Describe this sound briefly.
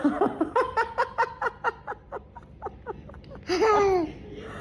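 A woman and a toddler laughing together.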